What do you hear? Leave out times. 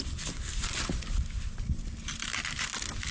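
Dry bamboo leaves and papery shoot sheaths rustling and crackling as gloved hands push into a clump of wild monastery bamboo to pull out a shoot, with scattered sharp cracks and snaps of dry stalks.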